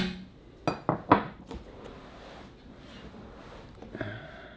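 Ceramic coffee mugs and dishes knocking and clinking on a kitchen countertop as they are picked up and set down: several sharp knocks in the first two seconds, another near the end.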